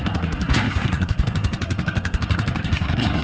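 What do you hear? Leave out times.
An engine idling steadily.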